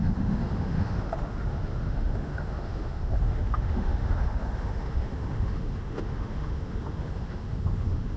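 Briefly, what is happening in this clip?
Steady rush of river water lapping and wind.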